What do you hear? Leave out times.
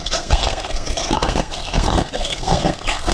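Clear ice cubes being bitten off a joined slab and crunched between the teeth, close to the microphone.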